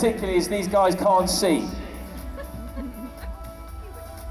Mascot race ... part of a ProAm T20 Cricket final ... some small family involvement ... open lavalier mics clipped to base ball cap ...
20 August 2017, 17:30